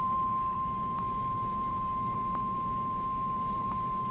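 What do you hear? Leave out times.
NOAA Weather Radio alert going off inside a moving car.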